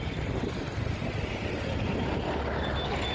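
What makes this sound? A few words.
train horn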